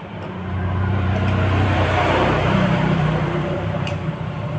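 A motor vehicle passing by: engine hum and road noise swell from about half a second in, are loudest around the middle, then fade away.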